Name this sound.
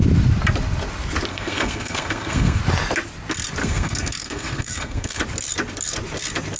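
ratchet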